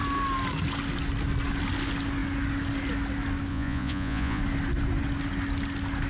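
Rotating kiddie boat ride running: a steady low hum from the ride's drive over the rumble and swish of water around the boats. A short high falling tone sounds at the very start.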